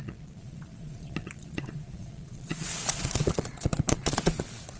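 Typing on a computer keyboard: a few scattered clicks, then a quick run of key clicks about two and a half seconds in, over a faint steady low hum.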